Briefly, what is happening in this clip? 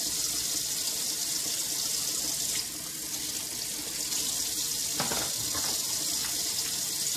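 Kitchen faucet running a steady stream into the sink while bottle parts are washed by hand.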